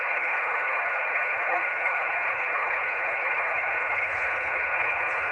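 Yaesu FT-817 receiver audio on the VO-52 amateur satellite downlink between transmissions. A steady rush of static is heard, with a steady high whistle of a carrier in the passband.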